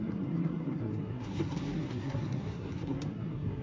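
Steady low rumble of a car heard from inside the cabin, with a faint sip through a straw in the middle and a single click about three seconds in.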